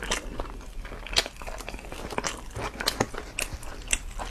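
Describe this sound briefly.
Close-miked eating: a person biting and chewing braised food, with a continuous run of sharp, irregular crunches.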